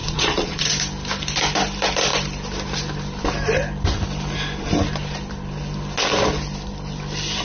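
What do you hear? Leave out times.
A cardboard parcel box being handled and picked open by hand: irregular scrapes, knocks and crinkles as its plastic packing tape is pulled and torn.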